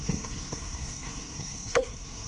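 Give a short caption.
Chainsaw engine dropping from cutting speed to a low idle.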